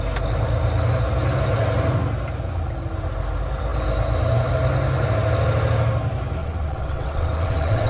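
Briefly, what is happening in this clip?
Volvo D12 inline-six diesel of a semi truck heard from inside the cab, pulling hard as the truck gathers speed.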